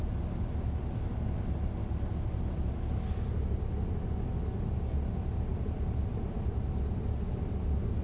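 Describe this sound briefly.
Caterpillar C13 ACERT inline-six diesel engine and ZF Ecomat transmission of a NABI 40-SFW transit bus running with a steady, loud low rumble, heard from the rear seats inside the bus.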